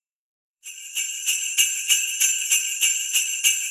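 Sleigh bells jingling, shaken in a steady rhythm of about three shakes a second, starting about a second in.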